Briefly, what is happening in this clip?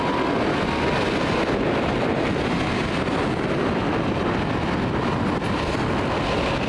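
Kasinski Comet GTR 650 V-twin motorcycle on its stock exhaust accelerating through the gears.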